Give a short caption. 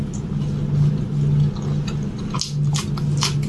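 Close-miked chewing of soft, wet food (rice with spinach curry and puri), with many short wet mouth clicks and smacks scattered throughout.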